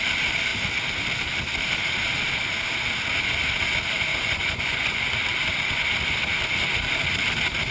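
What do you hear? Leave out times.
Jet boat running fast on a river: a steady engine and jet-drive drone mixed with rushing water.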